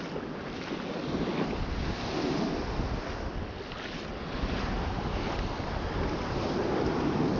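Shallow surf washing and foaming, with wind buffeting the microphone in a steady low rumble.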